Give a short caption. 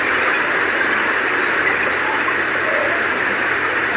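The Kosi River in flood, muddy water rushing and churning steadily past the barrage.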